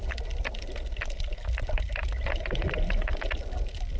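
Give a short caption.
Underwater sound picked up by a camera beneath the surface over a reef: a steady low rush of moving water with many scattered sharp crackles and clicks.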